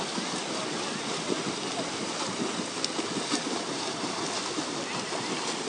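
Freestyle swimmers splashing through pool water: a steady churning wash of arm strokes and kicks slapping the surface.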